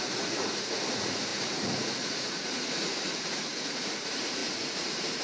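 Steady, loud rushing noise with no pitch and no breaks: the constant background noise of a working kitchen.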